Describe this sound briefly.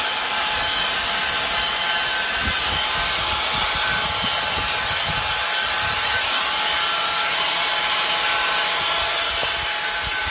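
Leaf blower running steadily at full power, a rushing whine blowing dry leaves.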